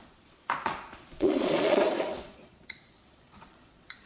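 A GMC-300E Geiger counter being handled and moved along a wooden tabletop: a couple of knocks, then about a second of rubbing and scraping as it is set down. Over the last second and a half the counter gives a few short, high clicks, each one a detected count of radiation from the uranium-glazed plate.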